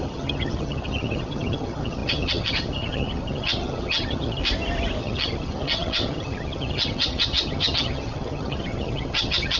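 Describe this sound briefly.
Clamorous reed warbler calling: short, sharp notes repeated in quick clusters of several, with brief pauses between clusters.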